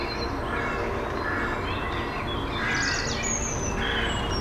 Soundscapes > Urban
20250413 0954 Kiel Koldingstr
Street Cafe on a quiet Sunday morning: birds singing, in a distance church bells, some pedestrians and distant traffic noise.
soundscape, town, street, field-recording, city, urban, ambience